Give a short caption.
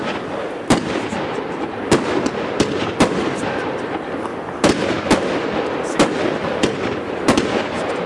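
Pyro King consumer fireworks cakes (Gold Brocade Bash and Turn It Loose) firing: a rapid, irregular string of sharp reports as shells launch and break, about fifteen in all, over a steady background din.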